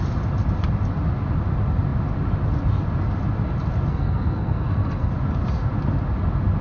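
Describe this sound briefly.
Steady cabin noise inside an Airbus A350-900 on its descent: a low rumble of airflow and the Rolls-Royce Trent XWB engines, with a few faint clicks.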